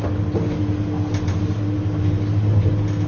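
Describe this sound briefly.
Machinery of a 1961 Schindler elevator running.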